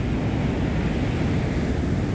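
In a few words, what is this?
wind and waves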